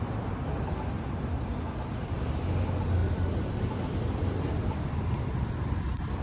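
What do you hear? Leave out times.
Steady rumble of a car on the move, engine and road noise with no sharp events.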